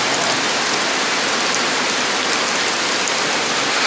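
Steady rain falling, an even hiss with a few single drops ticking now and then.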